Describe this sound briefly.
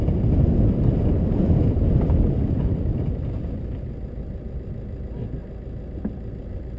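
Low rumble of a car rolling slowly, its engine, tyres and wind noise fading as it pulls onto gravel and comes to a stop.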